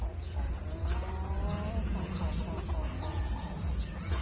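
Broody hens clucking softly, a string of faint gliding calls, over a steady low rumble.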